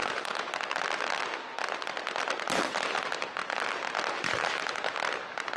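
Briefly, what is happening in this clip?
Aerial firework shells bursting.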